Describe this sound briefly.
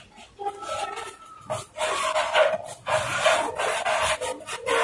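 Whiteboard marker writing on a whiteboard: a run of short, faint, scratchy strokes with an occasional squeak.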